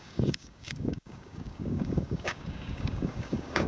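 Wind rumbling on the microphone while the camera is carried, with a loud handling thump about half a second in and a couple of sharp clicks later.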